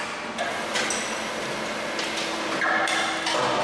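Metal-on-metal hammer knocks in a workshop: about half a dozen irregular strikes on steel, one about a second in ringing briefly.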